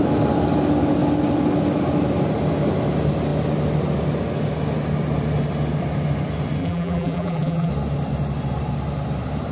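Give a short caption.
Tracked combine harvester with a 76 hp Ashok Leyland engine, running steadily as it harvests, with a continuous machine drone.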